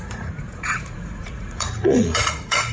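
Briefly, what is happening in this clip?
A metal spoon clinking and scraping against a dish of fried rice.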